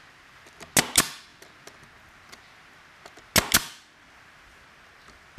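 Pneumatic nail gun firing nails into a pine hive box: sharp shots, mostly in quick pairs, about two and a half seconds apart.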